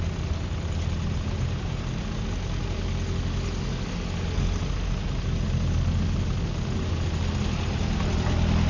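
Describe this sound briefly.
Old Volkswagens driving off, engines running steadily.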